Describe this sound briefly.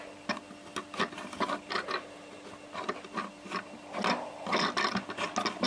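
Scattered light clicks and taps of hands handling small plastic Lego pieces.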